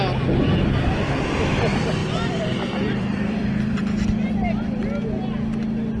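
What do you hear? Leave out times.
Motorcade vehicles passing on the highway.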